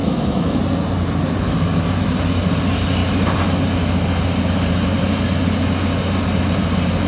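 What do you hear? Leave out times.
Hyundai 220 excavator's diesel engine running steadily as it works.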